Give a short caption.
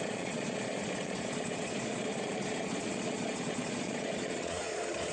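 Two-stroke chainsaw engine running steadily at high revs.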